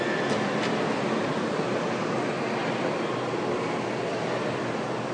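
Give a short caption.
Steady background rumble of a busy public place.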